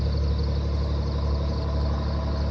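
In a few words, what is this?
crow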